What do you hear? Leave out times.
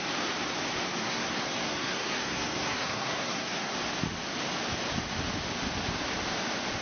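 Waterfall rushing steadily, a constant loud wash of falling water with no break.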